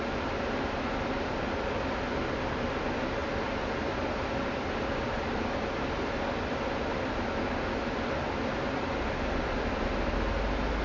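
Steady cabin noise on the upper deck of a Volvo B9TL double-decker bus: its engine and air conditioning running, with a faint steady hum over a wash of noise. About nine and a half seconds in, a deep engine rumble grows stronger.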